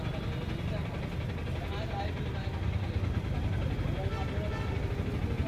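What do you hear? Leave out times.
A steady low engine-like rumble, with voices faintly in the background.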